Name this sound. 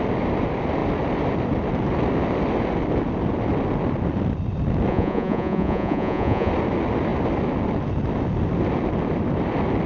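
wind noise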